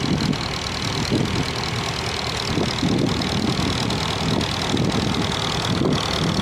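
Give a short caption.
Vintage grey Ferguson tractor's engine running steadily under load while pulling a mounted plough, coming closer and a little louder.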